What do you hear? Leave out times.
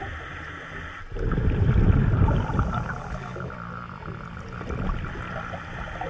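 Scuba diver breathing through a regulator underwater.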